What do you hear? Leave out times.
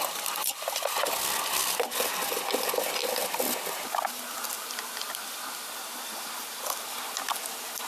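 Light clicks, taps and small knocks of a steel cleaver blade, brass plates and wooden handle scales being handled and set down on a workbench mat.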